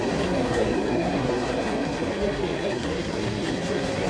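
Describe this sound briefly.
Freight train cars rolling past close by: a steady rumble and clatter of steel wheels on the rail joints.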